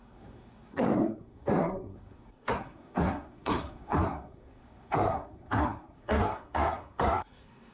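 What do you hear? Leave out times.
A hammer striking the lumber of a wooden boatbuilding strongback, knocking the frame apart.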